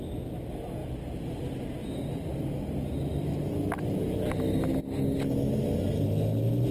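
Road traffic: a motor vehicle's engine running and revving, its note rising and growing louder about two-thirds of the way through. A few sharp clicks are also heard.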